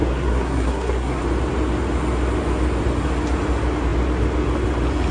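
Mini digger's engine running steadily with a low rumble and a constant tone as it digs in the flooded ground.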